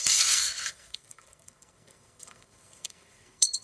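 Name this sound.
knife chopping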